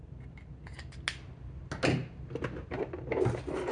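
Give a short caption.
Craft tools being handled on a wooden tabletop.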